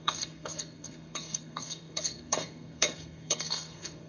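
Metal spoon clicking and scraping repeatedly, about two or three times a second, as spice powder is knocked off it into a steel bowl.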